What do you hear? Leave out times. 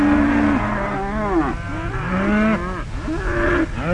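A herd of cattle mooing, many overlapping calls one after another, over a steady low rumble.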